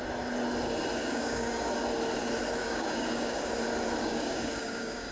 Soundscapes > Urban
Passing Tram 19
tram, field-recording, outside, street, trolley, urban, city, traffic